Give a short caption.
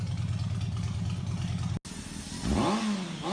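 A V-twin motorcycle engine with a two-into-one exhaust idling steadily.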